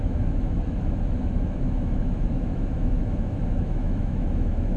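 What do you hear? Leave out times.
Steady road noise of a car driving.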